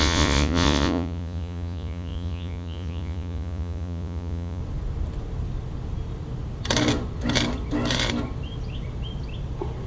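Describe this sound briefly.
Wire-feed welder arcing as the broken steel handle of a push mower is tack-welded.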